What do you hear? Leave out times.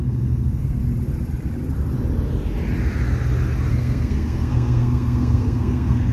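Several cars driving past one after another, with a low engine rumble throughout.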